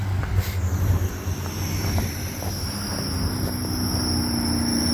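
Motor vehicle traffic: a steady low engine hum, with a high whine that slowly falls in pitch from about a second in and a lower tone gliding in about halfway through.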